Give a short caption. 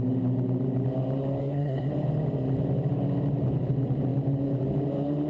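Mini stock race car's engine at racing speed, heard from inside the cockpit.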